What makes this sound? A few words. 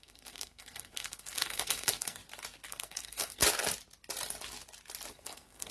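bubble wrap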